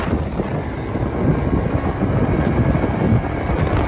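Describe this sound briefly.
Motorcycle engine speeding up.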